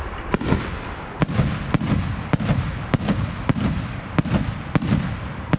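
Fireworks display: aerial display shells firing and bursting, with a loud cluster of reports at the start followed by about nine sharp booms spaced roughly half a second to a second apart.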